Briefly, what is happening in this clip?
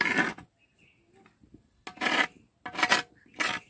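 A steel spoon scraping against the inside of an unglazed clay cooking pot while stirring chicken curry: five short scrapes.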